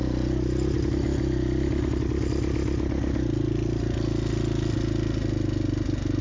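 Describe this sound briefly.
Suzuki LTZ-400 big-bore quad's single-cylinder four-stroke engine running at low revs.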